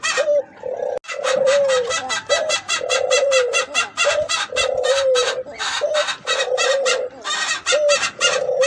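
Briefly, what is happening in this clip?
Collared doves cooing.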